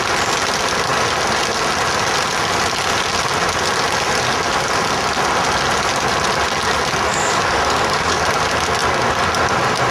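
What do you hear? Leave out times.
Steady hiss and fine pattering of wet snow falling onto leaves and the ground.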